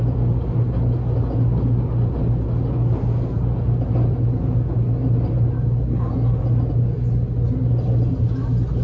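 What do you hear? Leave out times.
Steady low hum of commercial laundromat machines running, with a few faint ticks.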